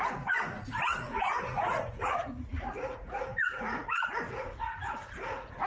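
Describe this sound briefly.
Several dogs barking and yapping, many short barks close together.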